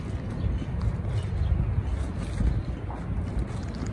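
Wind buffeting the microphone, a low, uneven rumble that rises and falls.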